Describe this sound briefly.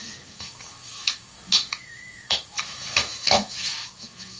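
Plastic LEGO bricks clicking as they are pressed together and knocked against a wooden tabletop: a string of sharp, irregular clicks.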